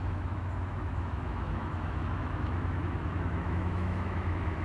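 Steady low rumble of a train still some way off, approaching along the line.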